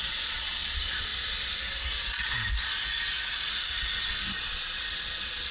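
Zip-line trolley pulleys running along the steel cable, a steady whirring hiss, with a sharp metallic clank about two and a half seconds in as the trolley is handled on the cable. Wind rumbles on the microphone.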